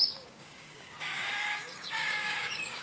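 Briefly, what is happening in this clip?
Birds calling.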